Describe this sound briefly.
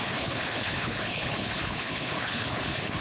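Mil Mi-35 attack helicopter running on the ground before take-off, its twin turboshaft engines and five-blade main rotor turning, giving a steady turbine-and-rotor noise.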